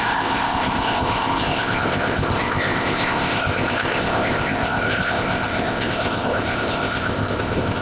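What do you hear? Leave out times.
Single-cylinder diesel engine of a Kubota RT155 walking tractor running steadily under load while it pulls a plough through wet paddy mud.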